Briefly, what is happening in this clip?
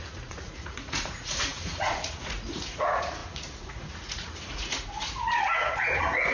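Five-week-old Goldendoodle puppies yipping and barking in play.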